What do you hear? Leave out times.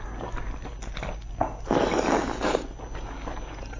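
Close-up eating sounds: a woman slurping and chewing slices of pork from a spicy broth, with many wet mouth clicks and smacks.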